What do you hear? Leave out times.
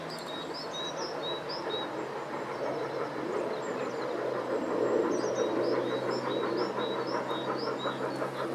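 Steam locomotive working a passenger train toward the listener.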